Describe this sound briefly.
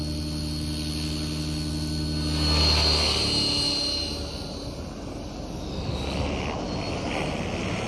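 Align T-REX 600E Pro electric RC helicopter in flight: a steady rotor hum with a thin high whine on top.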